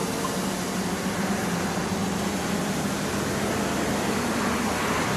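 Hubsan H501M quadcopter hovering overhead, its propellers giving a steady hum with one constant low tone.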